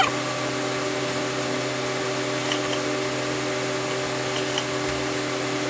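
Steady electrical hum, holding several even tones, with a few faint ticks.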